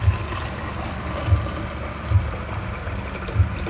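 Boiled sweet potato leaf water being poured into a plastic bottle, a steady pour as the bottle fills. A low thud repeats about once a second beneath it.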